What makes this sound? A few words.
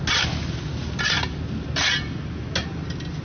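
shovel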